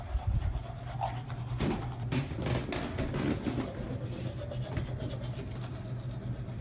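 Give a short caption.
Typing on a computer keyboard in clusters of quick clicks, over a low steady hum.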